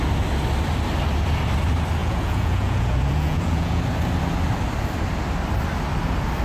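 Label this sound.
fire engine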